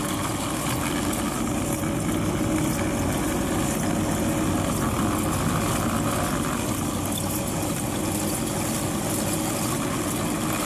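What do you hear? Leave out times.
Excavator engine and hydraulics running steadily, driving a chain trencher attachment that digs soil in the trench beside a pipe.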